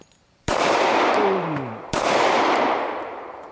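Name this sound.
pistol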